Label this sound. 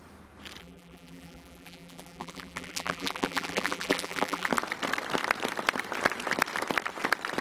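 crowd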